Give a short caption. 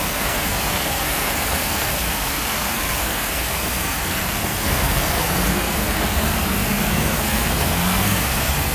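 Fountain jets spraying and splashing into the basin: a steady, even rush of water.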